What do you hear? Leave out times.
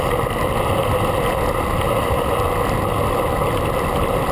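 Steady wind rush over the microphone of a camera mounted on a road bike moving at speed, loud and unbroken throughout.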